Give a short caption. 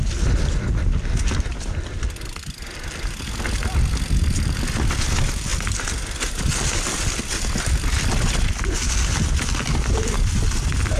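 Mountain bike rolling fast over a dirt trail: tyres on dirt and stones, the bike rattling over bumps, and wind rumbling on the camera microphone.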